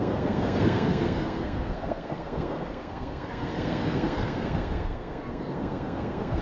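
Small waves breaking and washing onto a sandy beach, the surf rising and falling about every three seconds, with wind buffeting the microphone.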